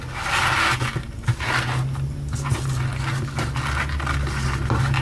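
Hands handling a cardstock gift cracker and organza ribbon: soft rustling and crinkling of paper and ribbon, with a sharp tap about four and a half seconds in. A steady low hum runs underneath from about a second in.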